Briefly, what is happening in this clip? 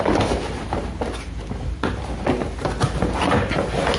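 Cardboard shipping box being handled: its flaps rustle and scrape, with several irregular light knocks.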